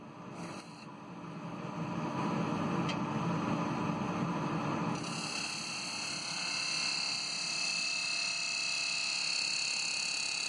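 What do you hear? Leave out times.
A gouge cutting the inside of a spinning kiln-dried ash bowl on a wood lathe, a steady scraping hiss as shavings come off.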